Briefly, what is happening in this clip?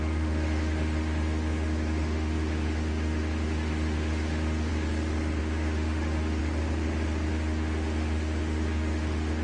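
Diesel engine of a heavy semi truck hauling a tank on a lowboy trailer, running steadily at low speed as it creeps closer.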